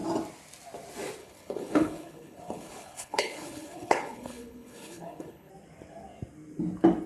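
Metal spatula scraping fried moong dal paste out of a kadai into a steel bowl: irregular scrapes and clanks of metal on metal, over a faint sizzle that fades about five seconds in.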